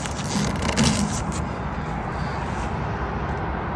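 Steady low rumble of a motor vehicle running nearby, with faint metal scraping and handling noises in the first second and a half as a threaded pipe is twisted by hand into a fitting.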